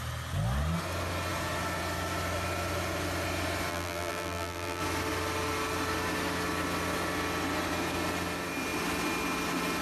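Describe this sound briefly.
Kubota Harvest King DC-68G combine harvester's 68 hp diesel engine running under load as the machine travels.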